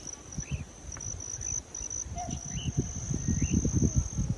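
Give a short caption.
A steady high-pitched insect chorus.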